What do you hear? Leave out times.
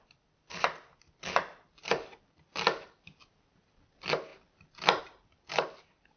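Chef's knife chopping a peeled onion on a wooden cutting board.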